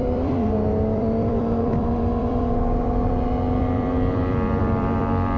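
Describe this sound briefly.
Yamaha R6's inline-four engine pulling up through the gears.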